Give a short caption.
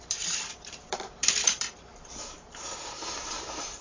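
Table-eating sounds.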